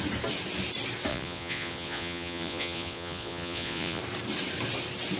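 Thick butter chicken sauce simmering and bubbling in a steel pot while a wooden spoon stirs it, with a sharp knock of the spoon against the pot about half a second in and a few lighter clicks.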